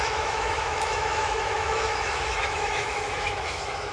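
Container freight train's wagons rolling past: a steady rumble of wheels on rail with a steady ringing tone over it, slowly fading near the end as the train draws away.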